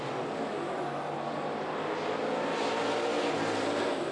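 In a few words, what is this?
race car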